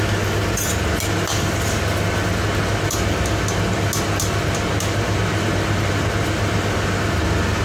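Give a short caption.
A metal ladle gives a few sharp clinks against a steel cooking pot of tortelloni in water, over a steady low kitchen hum.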